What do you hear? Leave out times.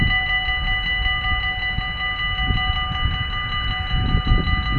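Dutch automatic half-barrier level crossing (AHOB) warning bells ringing in a rapid, steady, even ding, the signal that a train is approaching while the barriers lower. An uneven low rumble comes and goes underneath.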